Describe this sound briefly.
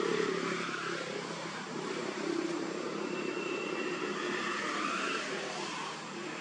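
Steady outdoor background noise that swells and fades like passing motor traffic.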